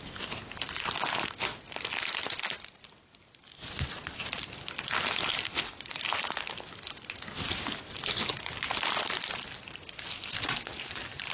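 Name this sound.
slime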